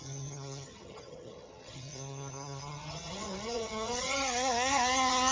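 Gasoline remote-control car's small two-stroke engine buzzing: a short burst near the start, then a longer run in which the revs climb and the note grows much louder, holding high near the end.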